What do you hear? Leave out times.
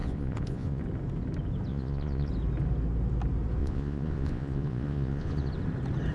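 Open-top tour bus driving along a road: a steady low rumble of engine and road noise, with a few short high chirps now and then.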